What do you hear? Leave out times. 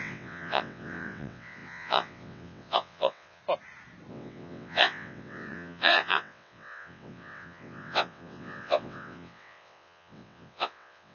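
Crows cawing, a dozen or so short harsh caws at irregular intervals.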